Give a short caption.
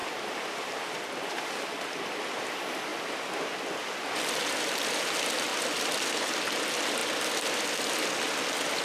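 Hot-spring water running and splashing steadily.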